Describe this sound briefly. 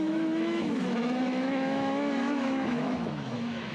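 Several autocross buggies racing on dirt, their engines revving up and down through the gears over one another.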